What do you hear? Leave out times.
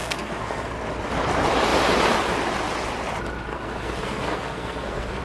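Sea water rushing and splashing along the bow of a moving boat, with wind on the microphone.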